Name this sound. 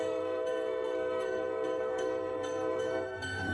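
train horn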